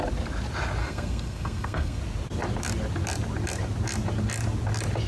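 Hard clicks and knocks as a blower motor is handled and fitted into its plastic housing, with a run of sharp clicks about three a second in the second half, over a low steady hum.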